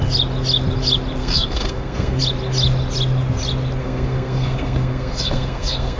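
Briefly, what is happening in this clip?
A small bird calling.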